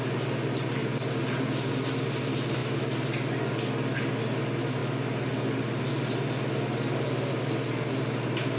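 Shower water running steadily in a small enclosed stall, a constant low hum under an even rushing noise, with a few faint clicks.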